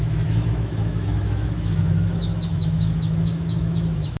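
A steady low rumble like a running motor, with a bird calling a quick series of about nine short, falling notes in the second half. The sound cuts off abruptly just before the end.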